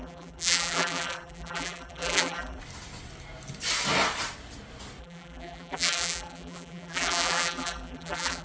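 A folding electric wheelchair being handled and folded: several short bursts of rustling and knocking from its frame and plastic wrapping.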